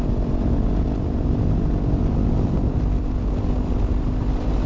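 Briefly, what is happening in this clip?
Honda CB500F parallel-twin engine running at steady cruising revs as the motorcycle is ridden along a road, with wind rushing over the helmet-mounted microphone.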